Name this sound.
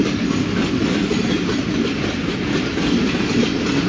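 train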